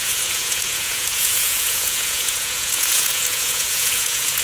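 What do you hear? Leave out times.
Whole quail frying in a hot wok over a wood fire, sizzling steadily with scattered pops and stirring scrapes.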